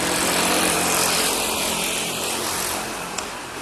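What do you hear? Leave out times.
A car passing by.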